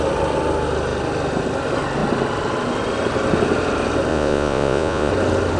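A motor vehicle's engine running steadily at low speed: an even, low drone with no sudden events.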